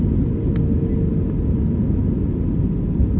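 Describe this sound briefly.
Steady cabin rumble inside an Airbus A321neo airliner, from its engines and the rush of air or rolling, with a faint steady high tone above it.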